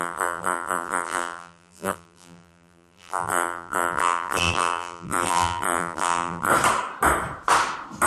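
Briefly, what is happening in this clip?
Table tennis rally: the ball clicks quickly back and forth off the table and the bats, one of them a Tibhar Absolute Carbon blade with Lion Roar and Spinlord Keiler II rubbers.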